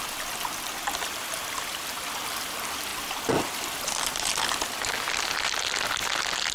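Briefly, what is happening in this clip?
Plastic zip-top bag crinkling and rustling in irregular crackles as shrimp are worked by hand inside it to coat them in oil and chili rub.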